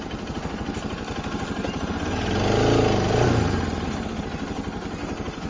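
Bajaj Pulsar RS200 single-cylinder engine running, its revs rising and falling once about halfway through as the throttle is opened and released.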